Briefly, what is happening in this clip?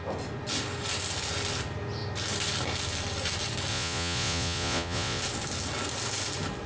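Stick welder's arc crackling and hissing as chain-link wire is welded to an angle-iron frame.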